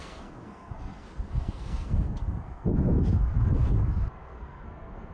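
A black pet cat right at the microphone: a loud low rumble that starts and stops abruptly, lasting about a second and a half midway through, with fainter sounds before it.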